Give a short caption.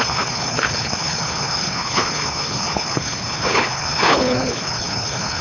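Night insect chorus.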